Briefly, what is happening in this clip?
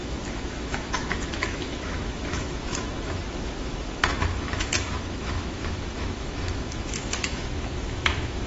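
Small, irregular clicks and taps of a screwdriver, screws and small parts against an airsoft gearbox shell as it is screwed shut.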